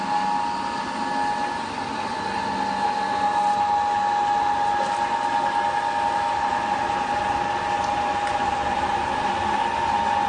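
Electric motor turning a large steel flywheel through V-belts, running steadily with a high whine over an even whir.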